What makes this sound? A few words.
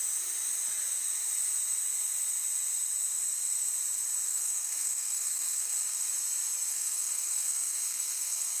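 air blowing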